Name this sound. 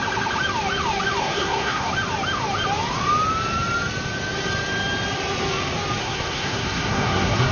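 siren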